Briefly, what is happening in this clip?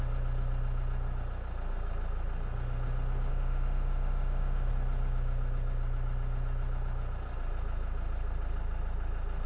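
Branson 7845C tractor's diesel engine running while the front loader lifts a heavy hot tub on chains.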